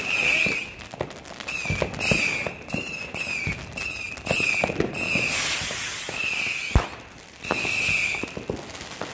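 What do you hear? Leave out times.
New Year's Eve street fireworks: rockets and firecrackers going off one after another, with sharp bangs and crackling throughout.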